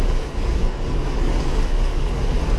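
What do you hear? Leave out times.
Ford Focus RS engine and road noise heard from inside the cabin at track speed: a loud, steady drone.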